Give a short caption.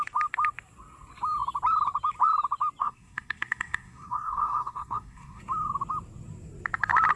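Zebra dove (perkutut) giving its rattling 'kerot' call: short trilled phrases repeated again and again with brief pauses between them.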